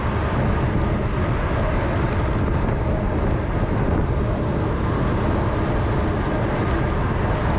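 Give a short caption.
Wind rushing over a bike-mounted action camera's microphone as it rides along the road, with cars passing in the traffic lane.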